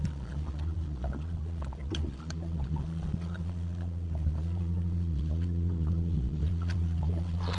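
Boat motor running with a steady, low, even hum, with scattered light clicks and knocks; a brief rush of noise near the end.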